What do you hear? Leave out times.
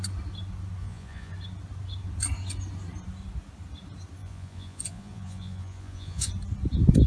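Small metallic clicks and light rattles of hand tools and parts being handled at a truck's windshield wiper motor, over a steady low hum.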